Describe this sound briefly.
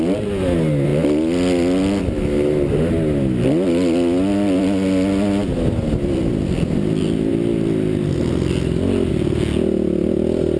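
A 450-class motocross bike's engine revving hard and dropping off again and again, its pitch climbing through each gear and falling as the throttle is rolled off.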